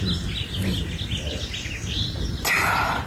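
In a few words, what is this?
breathing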